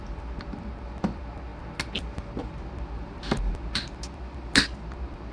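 Scattered small clicks and snaps of hand tools and staples being handled against a plastic car bumper, the loudest about four and a half seconds in. Near the end a handheld rotary tool switches on and runs steadily.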